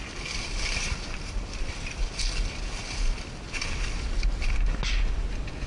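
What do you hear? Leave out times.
Dry grass and corn stalks brushing and crunching against a walker's legs in uneven bursts, over a low rumble of wind on the microphone, with one sharp click late on.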